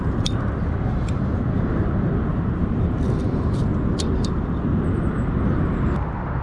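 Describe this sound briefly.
Steady low outdoor rumble.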